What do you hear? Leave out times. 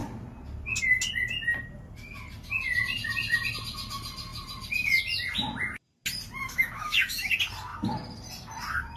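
White-rumped shamas (murai batu) giving mating calls: a dense run of quick chirps, short whistles and harsh squawk-like notes, mixed with sharp clicks.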